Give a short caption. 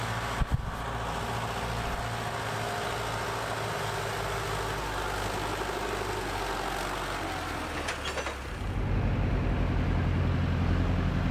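Diesel engines of Fortschritt ZT tractors clearing snow.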